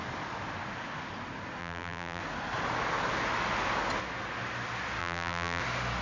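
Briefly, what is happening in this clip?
Narrow-gauge steam train moving slowly through a station, its wagons rolling on the rails over a steady low hum.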